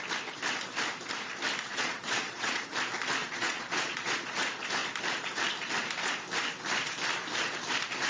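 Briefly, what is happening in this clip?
Crowd applauding at length, many hands clapping together.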